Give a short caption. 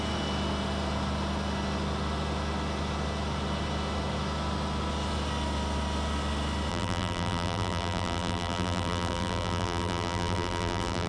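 1997 GMC C7500 digger derrick truck running steadily.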